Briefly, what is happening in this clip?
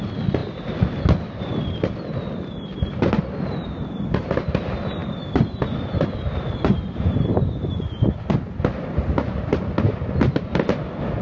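Aerial fireworks shells bursting.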